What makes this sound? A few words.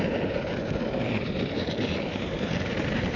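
skate wheels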